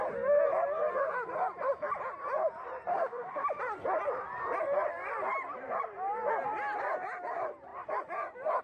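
A team of harnessed sled huskies barking, yelping and howling all at once in a continuous, overlapping din, the excited noise of sled dogs waiting to pull.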